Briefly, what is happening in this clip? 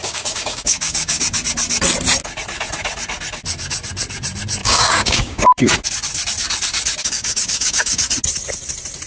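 Hand sanding: a steel knife blade rubbed back and forth on abrasive paper laid on a flat plate in quick, even strokes, to take rust off the blade.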